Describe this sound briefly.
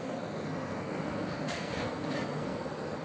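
JCB backhoe loaders' diesel engines running under load while their buckets break up concrete, with repeated knocks and crashes of falling rubble.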